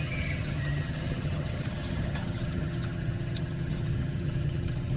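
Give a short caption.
Outdoor street ambience.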